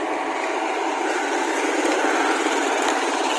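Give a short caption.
Diesel engine of a JCB tracked excavator running steadily as the machine works.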